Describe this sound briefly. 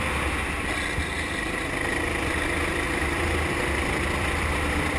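Four-stroke kart engine running under way on track.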